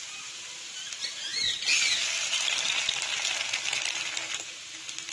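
Hot oil sizzling in a pan. About one and a half seconds in, an egg drops into the oil and the sizzle turns louder, with crackling.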